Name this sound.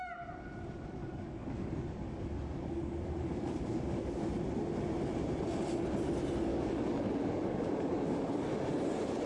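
train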